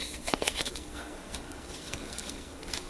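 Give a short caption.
Cardstock paper pieces being handled and fitted together: faint rustles and light clicks.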